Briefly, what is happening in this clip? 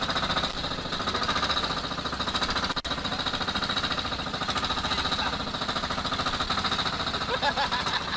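Engine of a motorized outrigger boat (bangka) running under way, heard on board as a loud, steady, rapid chugging.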